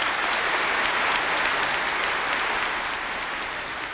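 Crowd applauding: steady clapping that swells in the first second or so and then slowly fades away.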